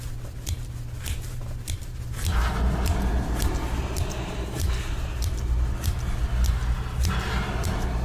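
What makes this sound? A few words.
clicks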